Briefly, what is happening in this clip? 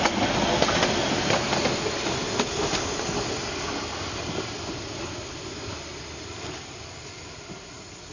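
HSB 99 7232, a metre-gauge 2-10-2T steam tank locomotive, running past under steam with its train, growing louder as it nears.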